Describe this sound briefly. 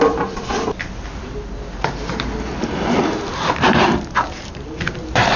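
Kitchen handling noises: irregular rustling and crinkling, with a few short light knocks.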